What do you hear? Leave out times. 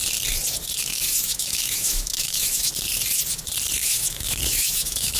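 Close-up ASMR ear trigger.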